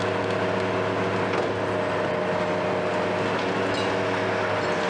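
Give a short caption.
Hitachi KMC 520 BTV high-reach demolition excavator running steadily under load, with cracking and crunching as its boom-mounted demolition tool breaks into the building's concrete and masonry.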